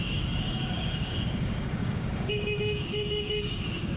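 Steady low rumble of idling traffic. A little past halfway, a vehicle horn starts honking in a series of short toots.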